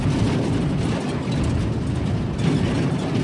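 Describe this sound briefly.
Open-top safari jeep driving along a dirt track, heard from inside.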